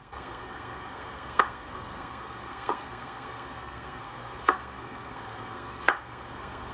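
Chef's knife slicing through tomatoes and knocking on a wooden cutting board: four sharp knocks a second or so apart, over a steady background hum.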